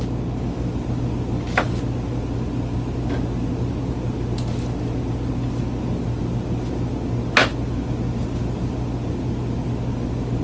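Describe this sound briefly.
Steady low hum of a fan running, with a few light clicks and knocks.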